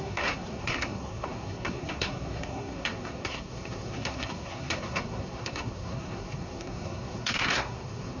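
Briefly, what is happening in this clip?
Scattered clicks and clinks of grilling tools, steel tongs and a basting brush knocking against the grill grate and a glass bowl as beef ribs are turned and basted.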